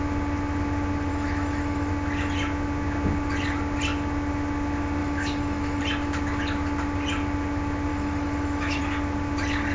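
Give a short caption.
Pet budgerigars chirping in short, scattered calls, over a steady low hum.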